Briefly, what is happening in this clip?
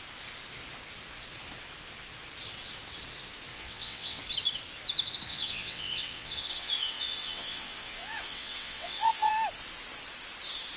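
Several small birds singing and calling together: a busy mix of short high chirps, whistles and buzzy trills over faint outdoor background noise.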